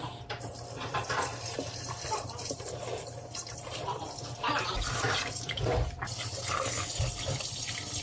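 Water poured from a plastic pitcher into a small glass aquarium, splashing onto the substrate, with two sharper, louder moments about five and six seconds in.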